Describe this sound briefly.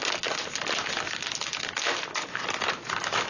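Bacon jerky bag crinkling as it is opened and handled, in quick irregular rustles.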